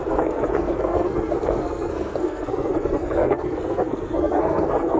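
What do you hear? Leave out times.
Steady rush of wind and road noise from a moving motorcycle.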